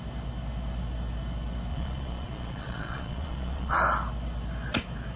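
A woman's short, breathy exasperated cry about four seconds in, followed about a second later by one sharp tap, over a low steady hum.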